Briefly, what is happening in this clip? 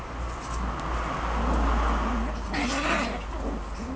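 Puppies play-fighting: short low growls and scuffles.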